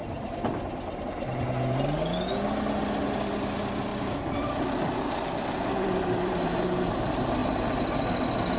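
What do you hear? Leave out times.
Crawler bulldozer's diesel engine running under load as it pushes brick rubble.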